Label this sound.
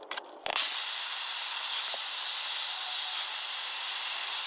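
gas torch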